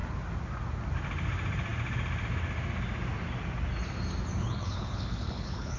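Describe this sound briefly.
Wild birds singing.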